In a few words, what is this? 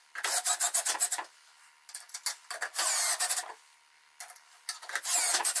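cordless drill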